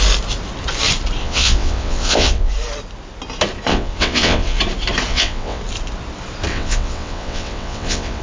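Kitchen food-prep sounds: irregular sharp knocks and clicks with some rubbing, from onion slices and a carrot being handled on a steel tray with a wire rack and a kitchen knife on a plastic cutting board, over a low steady hum.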